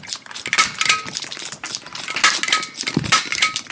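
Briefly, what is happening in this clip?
An irregular run of sharp clinks and clatters, like small hard objects knocking together, some leaving short ringing tones.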